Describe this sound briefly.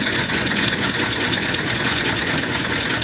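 Small model Stirling engine running steadily, its crank and linkages making a fast, even ticking clatter.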